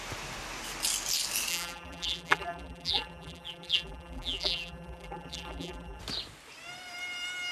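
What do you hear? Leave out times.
A cat meowing.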